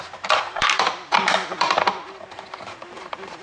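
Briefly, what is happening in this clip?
A hand screwdriver working screws out of a plastic lawn mower battery housing: a long run of small irregular clicks, scrapes and knocks.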